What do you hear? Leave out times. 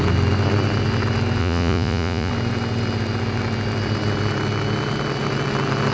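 Quadcopter's electric motors and propellers whining in flight, heard close from the onboard camera, several tones rising and falling together with the throttle.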